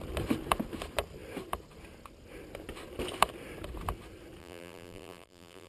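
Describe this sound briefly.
Mountain bike riding fast down a dirt forest trail.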